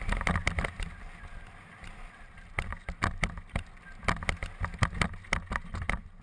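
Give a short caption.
Mountain bike descending fast on a rocky dirt trail: wind rushing over the microphone and a constant, irregular clatter of knocks as the bike and camera jolt over rocks and ruts.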